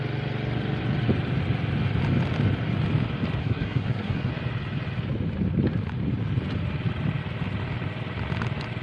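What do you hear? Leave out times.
Small motorcycle engine running as it rides over a rough dirt and gravel track, with wind on the microphone and a few knocks from the bumps.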